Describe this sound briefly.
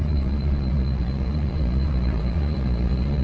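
Vehicle ferry's engines running with a steady low drone and a faint, steady high whine above it.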